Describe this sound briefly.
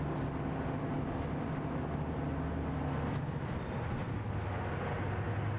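Class 55 Deltic diesel locomotive's Napier Deltic two-stroke opposed-piston engines running steadily under way, heard inside the cab.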